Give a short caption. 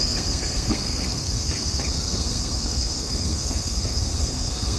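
A steady, high-pitched chorus of singing insects in long grass, with a low rumble underneath.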